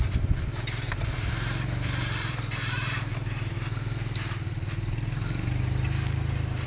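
A truck engine running steadily at idle, its pitch rising a little about five seconds in. Footsteps crunch through snow during the first few seconds.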